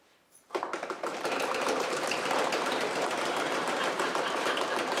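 A drum roll: rapid, dense drumming, as of many hands patting on tables, starting suddenly just under a second in and keeping up steadily.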